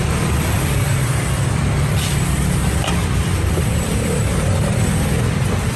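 Steady low rumble of road traffic, with two short crinkles of plastic bags being filled by gloved hands, about two and three seconds in.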